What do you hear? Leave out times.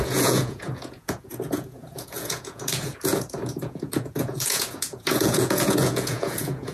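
Packing tape being slit and torn off a cardboard shipping box, with the cardboard flaps rustling.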